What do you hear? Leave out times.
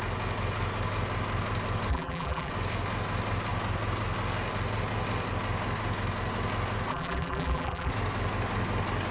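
An engine running steadily at idle, a constant low hum with a fine even pulse.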